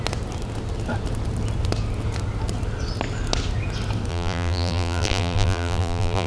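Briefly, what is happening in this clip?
Wood campfire crackling with irregular sharp pops, while birds call now and then in the woods.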